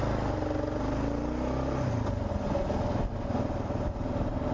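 Kawasaki KLR 650's single-cylinder engine running under way, its pitch rising over the first couple of seconds as the bike accelerates.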